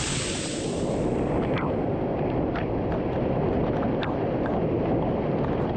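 Waterfall pouring straight down onto a bather and the camera: a loud, dense rush of falling water, dull and low with the treble cut away after the first half second, with a few sharp ticks of drops striking the microphone.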